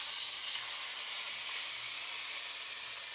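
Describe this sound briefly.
CNC plasma cutting torch cutting through sheet metal: a steady, even hiss from the plasma arc and its air jet.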